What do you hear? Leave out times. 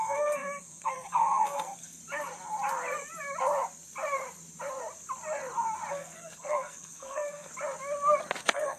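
A pack of bluetick coonhounds bawling on the track of a running rabbit, many voices overlapping in a continuous chase chorus.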